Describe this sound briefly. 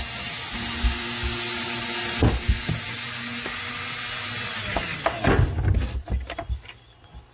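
A small high-speed rotary tool runs steadily while its bit grinds a chamfer on the port edges of a two-stroke chainsaw cylinder, in repeated short passes of rasping contact.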